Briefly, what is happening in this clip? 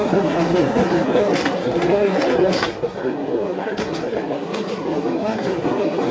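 Chicago L rapid-transit car running at speed, heard from inside the motorman's cab: a steady rumble of the running train with irregular sharp clicks from the wheels over the rails.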